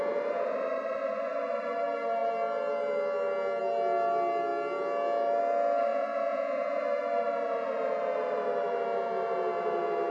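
Civil defence warning siren wailing with more than one tone sounding at once. The pitch climbs to its top about half a second in, sinks slowly, climbs again about five and a half seconds in and sinks again, over a steady held tone.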